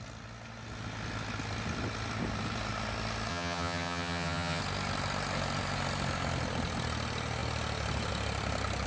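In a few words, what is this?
tractor engine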